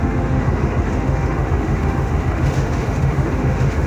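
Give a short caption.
Combine harvester running steadily while its unloading auger pours wheat into a trailer.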